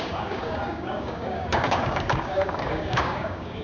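Foosball play: the ball and the rod-mounted men clacking hard against each other and the table. There is a sharp knock right at the start, a rapid run of clacks about two seconds in, and one more sharp knock near the end, over a murmur of spectator chatter.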